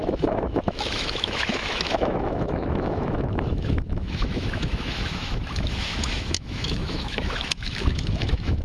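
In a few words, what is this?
kayak paddle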